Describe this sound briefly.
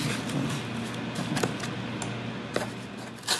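Packaging being handled: plastic wrap crinkling and cardboard and paper rustling.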